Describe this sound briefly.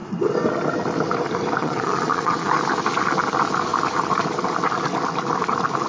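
Vegetable soup boiling furiously in an open cast-iron pot.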